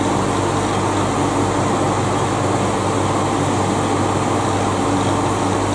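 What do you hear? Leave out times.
Steady hum and hiss of an electric fan running.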